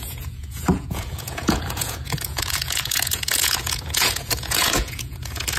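Foil booster pack wrapper crinkling in the hands and torn open, with its loudest rip about four and a half seconds in. A few light taps of trading cards come first.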